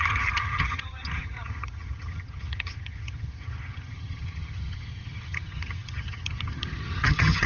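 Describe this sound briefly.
Quad bike engines idling.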